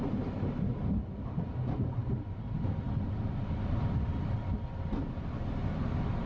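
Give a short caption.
Streetcar running, heard from inside the car.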